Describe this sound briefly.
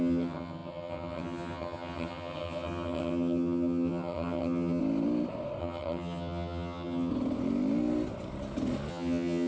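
Dirt bike engine heard on board, revving up and easing off again and again, its pitch climbing in repeated sweeps as the throttle is opened and rolled off.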